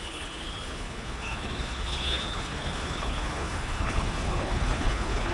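Moving car's road and wind noise on a bonnet-mounted camera: a low rumble with a noisy hiss, growing steadily louder.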